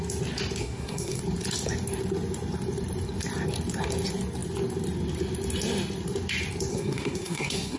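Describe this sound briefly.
Scattered small clicks and taps of a plastic pregnancy test and its wrapper being handled, over a steady low hum in a small bathroom.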